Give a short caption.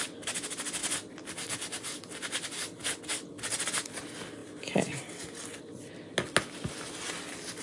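Paper towel rubbing a small wooden cutout to buff off wax: irregular scratchy rustling with brief pauses, over a faint steady hum.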